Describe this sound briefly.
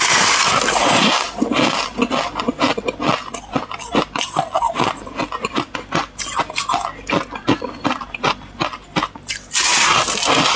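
Freezer frost being bitten and chewed close to a clip-on microphone: rapid crackly crunching throughout.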